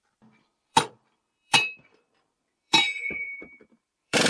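Three separate sharp metal clanks from tools on the steel frame of a chisel plow, the second and third leaving a short metallic ring. About four seconds in, a loud, harsh, dense burst of noise starts.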